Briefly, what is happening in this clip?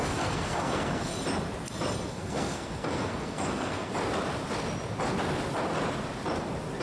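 Tobu limited express Ryomo train crossing the steel truss railway bridge over the Sumida River as it pulls out: a steady rumble with repeated wheel thumps over the rail joints.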